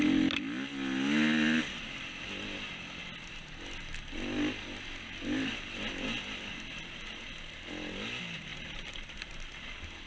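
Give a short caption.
KTM 525 EXC single-cylinder four-stroke enduro bike's engine heard from onboard, revving up and easing off over and over as the rider works the throttle and gears.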